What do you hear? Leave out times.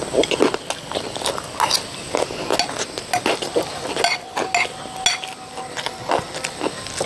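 Metal spoon clinking and scraping on a plate while scooping fried rice, mixed with close-up chewing and crunching of crisp tiktak snack balls, as many short, sharp clicks.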